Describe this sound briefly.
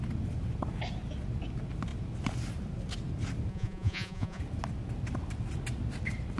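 Tennis balls struck by rackets and bouncing on a hard court.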